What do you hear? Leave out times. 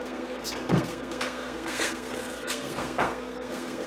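Handling of a doll's cardboard presentation box and its black foam insert.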